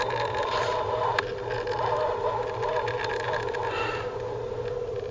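Spinning reel's drag giving line with a steady buzzing whine as a large lake trout runs against it, the tone easing off slightly after about three seconds.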